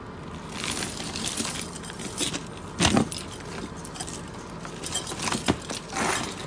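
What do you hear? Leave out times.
Metal costume jewelry jangling and clinking as a pile of chains and necklaces is handled and sorted, in irregular jingles with a few sharper clinks.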